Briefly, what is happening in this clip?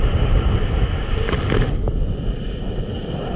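Wind buffeting the on-board camera's microphone, with water rushing past the hulls of a Hobie Cat 16 catamaran sailing at about 11 mph.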